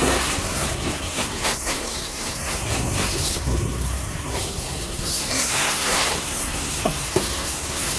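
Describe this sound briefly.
Pressure washer jet spraying water onto a car's metal body panels and glass: a steady hiss of spray that swells and dips as the jet is swept across the car.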